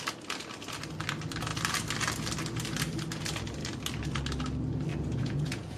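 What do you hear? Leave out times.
A clear plastic bag crinkling and rustling in irregular crackles as it is handled and opened.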